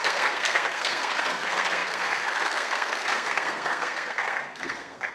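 Audience applauding, the clapping thinning out to a few scattered claps and dying away near the end.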